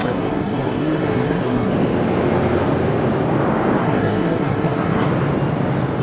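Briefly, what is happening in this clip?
Dense street traffic: a steady wash of motorbike and car engines and tyres passing close by.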